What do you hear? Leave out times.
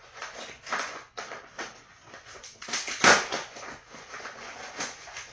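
Tissue-paper wrapping crinkling and rustling in irregular bursts as a small item is unwrapped by hand.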